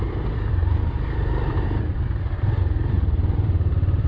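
Motorcycle engine running steadily while riding, with a low rumble and road noise throughout.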